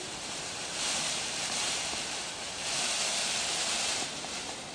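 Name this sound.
peacock feathers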